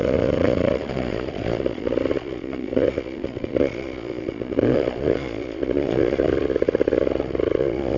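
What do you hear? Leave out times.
Enduro motorcycle engines.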